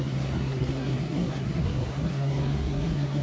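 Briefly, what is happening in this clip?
Small outboard motor of a motor launch running steadily at low throttle, a low, even hum over water and wind noise.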